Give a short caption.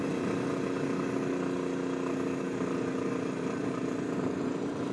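Royal Enfield Classic 350's single-cylinder engine running steadily at cruising speed, heard through a helmet mic with wind rushing past.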